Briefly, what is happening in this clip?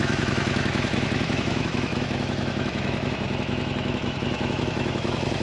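2017 Harley-Davidson Forty-Eight's air-cooled 1200 cc Evolution V-twin idling steadily, freshly started.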